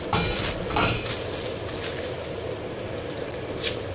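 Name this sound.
pot lid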